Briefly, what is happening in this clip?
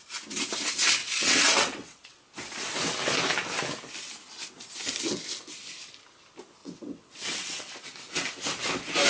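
Protective wrap and plastic film rustling and crinkling as they are handled and peeled off an iMac's screen, in a string of uneven bursts.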